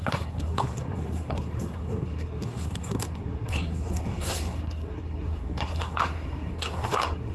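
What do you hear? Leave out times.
Scattered plastic clicks, clacks and scrapes as a Boston Terrier puppy noses and paws the bone-shaped blocks of an Outward Hound Nina Ottosson Level 1 treat puzzle and chews.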